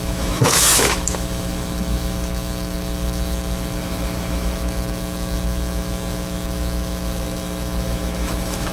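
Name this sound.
plastic bag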